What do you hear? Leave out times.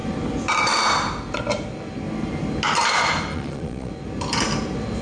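Kitchen handling sounds around a pot of cake batter: a few light clinks of a bowl against the pot as caramel is poured in.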